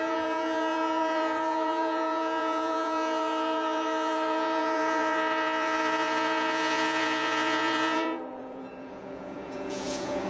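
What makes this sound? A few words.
train horn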